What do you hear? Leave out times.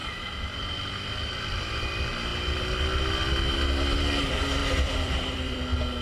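Honda CG motorcycle engine accelerating.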